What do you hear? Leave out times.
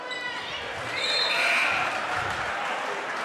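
Basketball bouncing on a hardwood gym floor at the free-throw line, over the chatter of a crowd in a large, echoing gym.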